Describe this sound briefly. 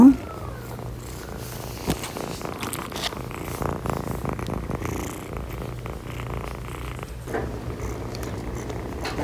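Kitten purring close to the microphone, a steady low rumble throughout.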